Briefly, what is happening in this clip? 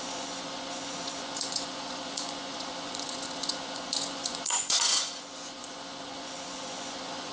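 Irregular light metal-on-metal clinks and taps, about a dozen, from small steel differential parts being worked on while the spider gear assembly is taken apart.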